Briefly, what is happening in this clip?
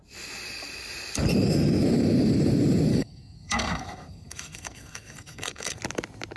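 Handling sounds from setting up a single-burner camp stove: the metal stove head clinking and scraping as it is fitted onto a Coleman propane canister on a plastic truck-bed liner, with plastic bags rustling.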